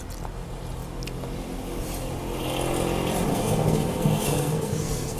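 A motor vehicle's engine running steadily, growing louder from about two seconds in, peaking around four seconds, then easing back, as if a vehicle revs or passes close by.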